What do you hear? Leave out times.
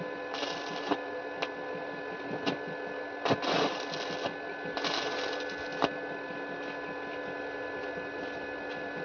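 Stick (arc) welding on a steel frame.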